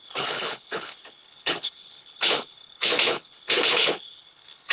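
Manual typewriter being typed on: short clusters of rapid key strikes, about eight of them, with brief pauses between.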